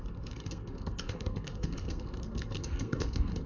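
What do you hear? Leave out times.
Typing on a tablet's attached physical keyboard.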